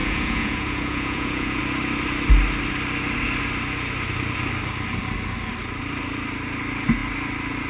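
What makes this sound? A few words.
vehicle engine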